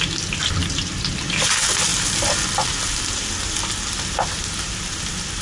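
Diced onions sizzling and crackling in hot oil and butter in a frying pan as they are stirred with a wooden spatula. The sizzle swells about one and a half seconds in, then slowly eases, and the sound cuts out briefly near the end.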